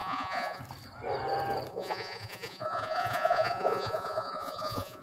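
An animal calling: a few short calls in the first two seconds, then one long, slightly falling call lasting about two seconds near the middle.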